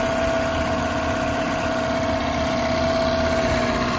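A 2006 Honda 8 hp four-stroke outboard idling steadily in a test tank, with a constant mid-pitched tone over the engine rumble.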